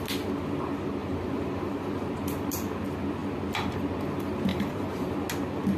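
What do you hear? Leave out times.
Eating sounds: a handful of sharp crunches from bites of crisp fried papad, with soft squelching of rice being mixed by hand on a steel plate, over a steady low hum.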